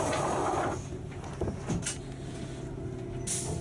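Bus diesel engine idling steadily at a stop, with loud hisses of compressed air from its pneumatic system: a long hiss during the first second and a short sharp hiss about three and a half seconds in, as the door and brakes work before the bus moves off.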